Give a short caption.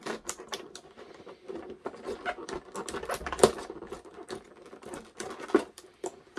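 Kitchen shears snipping through a stiff clear plastic clamshell package: a rapid, uneven run of clicks and crackles as the blades cut and the plastic flexes.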